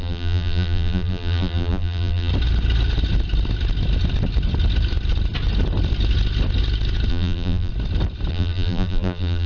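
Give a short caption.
The Chevrolet 427 cubic-inch gas V8 of a 1979 Chevrolet C60 grain truck runs steadily with the PTO engaged, driving the hydraulic hoist that raises the dump bed.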